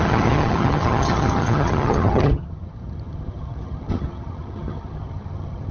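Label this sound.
car door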